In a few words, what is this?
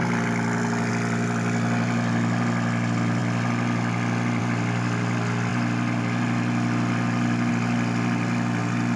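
car engine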